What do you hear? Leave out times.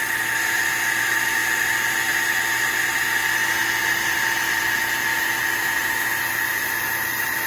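Small handheld hair dryer running on its low setting.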